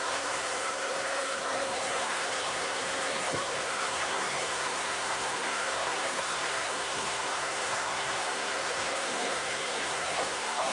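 PET bottle grinder (plastic scrap crusher) running steadily: a continuous rushing whir with a steady hum, as waste PET bottles are fed into it for chopping.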